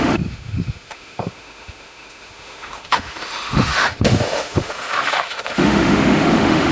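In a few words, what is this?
snowskate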